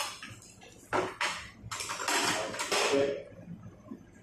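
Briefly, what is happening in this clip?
Chopsticks and tableware clinking and scraping against porcelain bowls and plates at a meal table: scattered short clicks.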